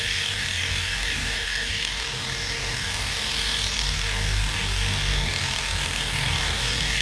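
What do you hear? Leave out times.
Heiniger electric grooming clipper running with a steady hum as it shaves through a dog's heavily matted coat.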